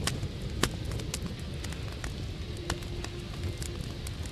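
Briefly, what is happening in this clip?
Open wood fire blazing, crackling with scattered sharp pops over a steady low rumble.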